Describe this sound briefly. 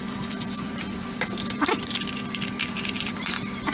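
Handling clicks and knocks of a caulking gun being loaded with a plastic tube, with a black cap screwed onto the tube, ending in a quick run of small clicks. A faint steady hum runs underneath.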